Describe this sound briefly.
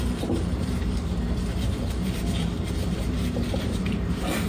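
Metal parts of a disassembled electric fan motor being handled and scraped.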